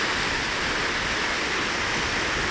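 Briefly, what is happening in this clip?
Ocean surf washing on a sandy beach, a steady rush of noise with no single wave standing out.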